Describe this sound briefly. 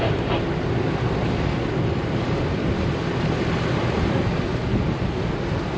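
Motor yacht under way at low speed: a steady rush of wind on the microphone and water along the hull, over a low engine hum.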